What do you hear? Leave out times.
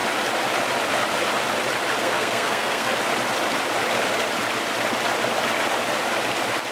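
Stream flowing: a steady, even rush of running water.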